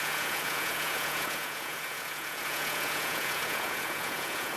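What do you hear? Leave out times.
X'Air microlight aircraft engine and propeller running steadily on a static ground run, with a constant rush of air noise.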